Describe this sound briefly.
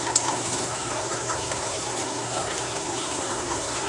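Aquarium filter running in a turtle tank: water trickling steadily into the tank with scattered small drips, over a constant low hum.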